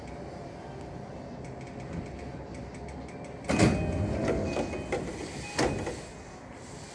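Commuter train running slowly with a steady hum as it comes to a stop at a station platform. About three seconds in, the passenger doors slide open with a loud rush and a sharp knock, and a second knock comes about two seconds later.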